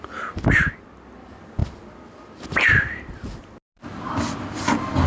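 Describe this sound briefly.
A domestic cat meowing.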